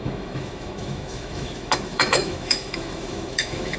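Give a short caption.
Tableware clinking: a scattering of sharp clinks with brief ringing.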